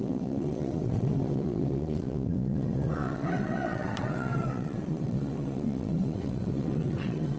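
A rooster crows once, about three and a half seconds in, over a steady low rumble on the microphone. A brief sharp click sounds during the crow.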